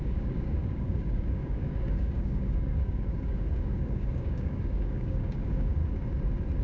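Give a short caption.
Steady cabin noise of an Airbus A320 heard from a passenger seat: a loud, even low rumble from the engines and airframe, with a faint steady whine above it.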